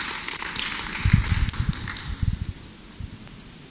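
Congregation clapping, fading away over the first two seconds or so. A run of low thumps comes about a second in.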